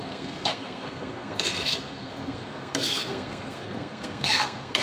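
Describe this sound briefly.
Metal spoon stirring and scraping sautéed cabbage, carrots and potatoes around a metal wok, irregular scrapes and clinks over a steady low sizzle. The vegetables are frying on a low flame as the cabbage softens.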